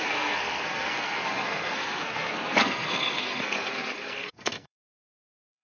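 Street traffic with car engines running, a single knock about three seconds in; the sound cuts off suddenly shortly before five seconds.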